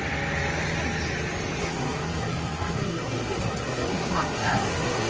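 Steady low rumble of a motor vehicle engine running, with faint voices in the background.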